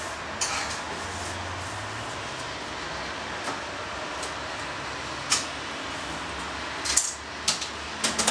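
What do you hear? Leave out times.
Steady background noise with a low hum, broken by scattered sharp clicks.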